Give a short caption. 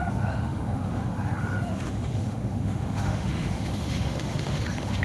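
Pond water splashing and dripping as a cast net is hauled up and lifted out of the water.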